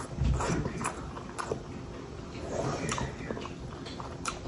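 A person chewing steamed momo dumplings, with wet mouth and lip smacks and a few sharp clicks scattered through.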